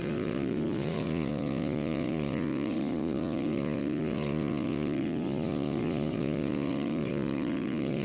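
Single-cylinder four-stroke engine of a Kawasaki KLX140 big-bored to 170 cc with a BBR D3 exhaust, pulling the dirt bike through deep snow. Its revs rise and fall about once a second as the throttle is worked.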